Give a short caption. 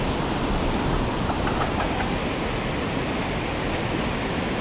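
Steady rushing of flowing river water, an even, unbroken hiss.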